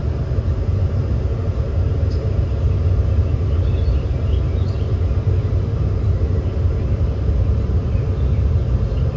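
Steady low rumble of outdoor background noise, with a few faint high chirps about two to five seconds in.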